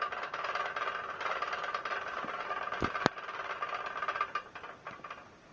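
Tin toy swing-chair carousel's mechanism whirring and rattling as the ride runs down, with one sharp click about three seconds in; it fades out and stops about five seconds in.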